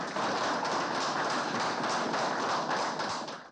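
A small group of people applauding in a room: dense steady clapping that cuts off abruptly near the end.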